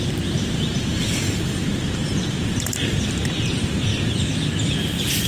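Open-air ambience with a steady low rumble and faint bird chirps, broken by a couple of sharp clicks about three seconds in.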